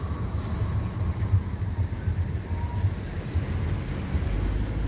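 Road traffic at a roundabout: cars and a tram moving through, a steady low rumble.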